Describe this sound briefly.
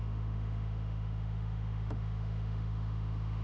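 Engine of an 83HD+ Arbor Pro spider lift running steadily.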